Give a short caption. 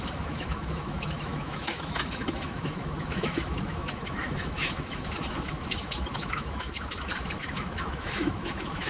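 Close-up wet chewing and sucking on braised duck head, with many small irregular smacks and clicks of lips and tongue.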